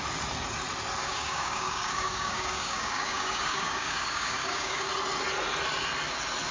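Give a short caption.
Steady whir of an N scale Class B Shay model locomotive's Searails PowerMAX power truck motor and gearing as it runs along the track, over a steady hiss.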